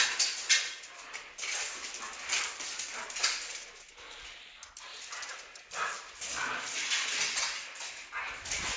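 Huskies playing rough together: short barks and whines among busy scuffling and clattering.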